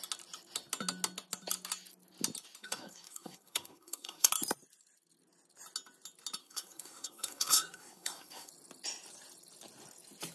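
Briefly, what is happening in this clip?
Scattered clicks and metallic clinks of hands and tools working a hose and clamp off a fitting under a compact tractor.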